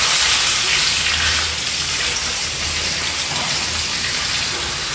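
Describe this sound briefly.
Hot oil sizzling and spattering in a frying pan around a spice-coated salmon fillet being shallow-fried.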